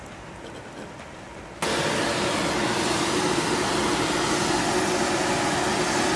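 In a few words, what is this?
jet aircraft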